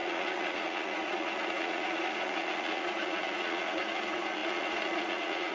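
Metal lathe running under power with the lead screw and change gears engaged, its single-point 60-degree tool cutting a thread in steel. A loud, steady mechanical hum with a constant tone, unchanging throughout the pass.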